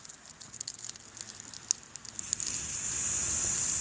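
Campfire crackling with scattered sharp pops. About halfway in, a hissing rush swells as the fire flares up, then stops abruptly.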